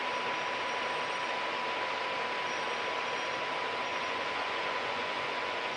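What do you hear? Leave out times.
3D holographic LED fan display spinning at speed.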